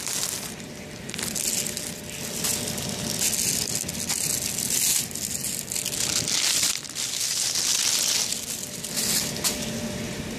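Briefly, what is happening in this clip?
A flock of dark birds flapping and taking off.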